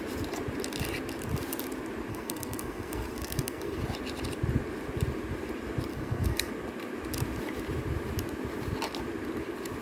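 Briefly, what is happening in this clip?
Fingers handling and opening a small cardboard box of fountain pen ink cartridges: irregular light clicks, taps and scratches over a steady low hum.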